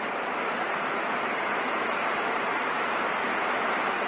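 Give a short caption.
Steady rain hitting a roof, an even, unbroken hiss of drops with no single hits standing out.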